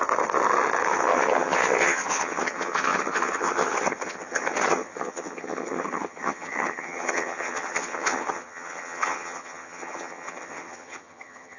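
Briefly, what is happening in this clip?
Dense crackling and clicking noise over a hiss.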